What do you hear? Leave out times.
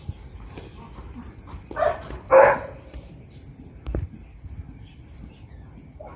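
Belgian Malinois puppy barking.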